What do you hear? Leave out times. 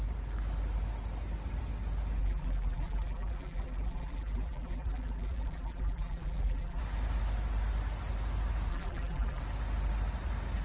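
Road traffic running steadily.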